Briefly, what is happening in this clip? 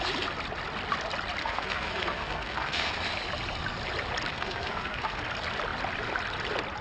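Shallow creek water running and trickling steadily.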